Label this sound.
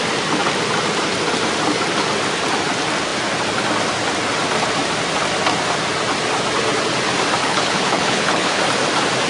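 rain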